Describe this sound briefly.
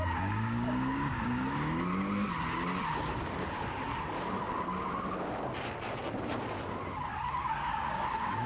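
Drift car's engine revving up and down over and over as it is driven sideways, with long wavering tyre squeals.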